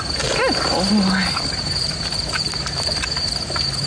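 A horse chewing a food reward, heard as faint, scattered crisp clicks, under a steady high-pitched whine.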